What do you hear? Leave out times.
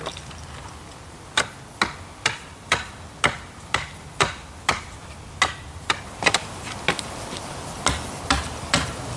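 A blade chopping into a wooden pole.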